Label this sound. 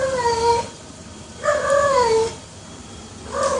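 cat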